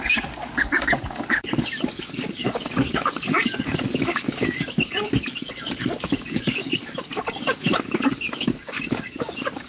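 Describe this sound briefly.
A flock of farm poultry calling.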